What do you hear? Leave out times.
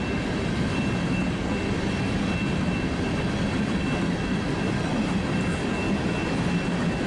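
Empty coal cars of a BNSF freight train rolling past, a steady rumble of steel wheels on rail with some clickety-clack. A thin, steady high-pitched tone runs over the rumble.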